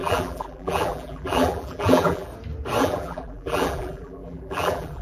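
Hamilton Beach Power Elite blender run in about seven short pulses, each a brief churning whoosh of crushed ice, strawberries and lemonade.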